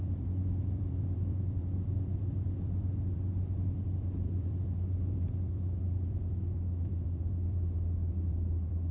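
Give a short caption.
Steady low drone of a car cruising at highway speed, heard inside the cabin: road and engine noise with a faint hum above it, unchanging throughout.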